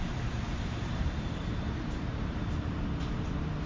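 Steady low rumbling noise with a faint hiss above it, unbroken, with a few faint ticks.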